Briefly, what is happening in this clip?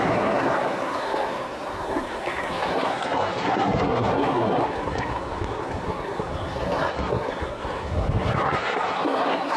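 Small waves of a calm sea lapping at a sandy shore, coming in uneven swells of washing sound.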